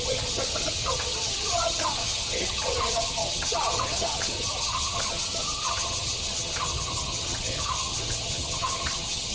富陽自然生態公園, Taipei City, Taiwan - In the morning
Many elderly people doing exercise in the park, Bird calls, Cicadas cry
Taipei City, Da’an District, 台北聯絡線, 17 July 2015